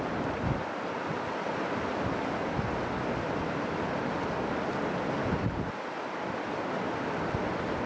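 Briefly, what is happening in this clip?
Steady rush of river water pouring over a low concrete weir, with occasional wind buffeting on the microphone.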